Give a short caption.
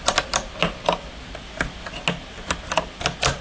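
Typing on a computer keyboard, mostly the same key struck over and over.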